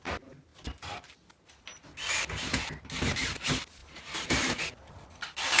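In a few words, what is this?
door frame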